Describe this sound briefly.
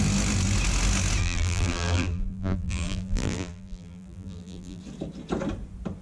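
Cordless impact wrench hammering as it breaks loose and runs off the rear sway bar's end-link bolts.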